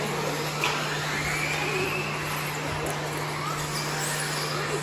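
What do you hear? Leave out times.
Electric 1/10 off-road RC buggies racing, their motors whining up and down in pitch as they accelerate and slow.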